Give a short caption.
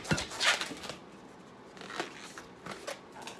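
Long latex modelling balloon squeaking and rubbing in irregular bursts as it is twisted and bent by hand.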